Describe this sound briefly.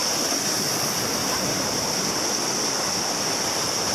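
Black Sea surf: small waves breaking and washing up a sandy beach in a steady rushing wash.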